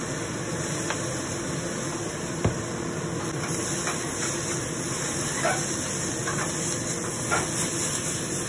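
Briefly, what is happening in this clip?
Fried rice stir-frying in a wok over a gas burner: a steady hiss of flame and sizzle, broken now and then by short scrapes and clacks of the spatula against the wok as the rice is tossed.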